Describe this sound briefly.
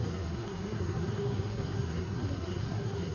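Steady flight-deck noise of an Airbus A320 on short final: a constant low hum and rush of engines at approach thrust and airflow, unchanging throughout.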